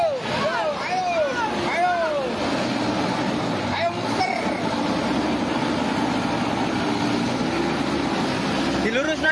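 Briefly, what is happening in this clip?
A heavy truck's engine labouring with a deep rumble as it climbs a steep hill.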